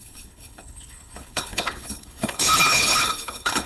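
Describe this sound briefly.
Scattered metallic clinks, taps and knocks from hands working on a small dirt bike's metal frame and add-on exhaust pipe.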